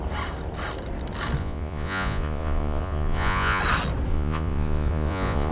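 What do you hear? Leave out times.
Fishing reel being cranked, a mechanical whirring with irregular clicks and ticks.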